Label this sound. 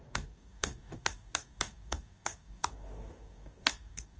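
syringe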